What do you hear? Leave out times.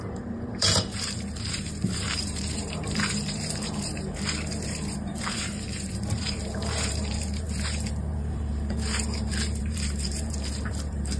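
A hand squishing and tossing shredded boiled shark meat with spices and grated coconut in a ceramic dish, a soft, crackly squelching with a few sharp clicks, over a steady low hum.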